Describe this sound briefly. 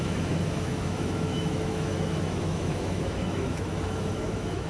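Steady rush and low hum of an airliner cabin during boarding.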